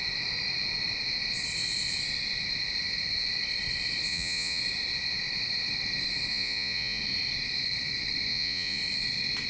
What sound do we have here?
Soundscapes > Nature
Crickets and a Light Wind
Sound of Crickets along with a very light Wind in the background. Recorded with a ZOOM H6 and a Sennheiser MKE 600 Shotgun Microphone. Go Create!!!
Wind, Night, Ambience, Breeze, Nature, Crickets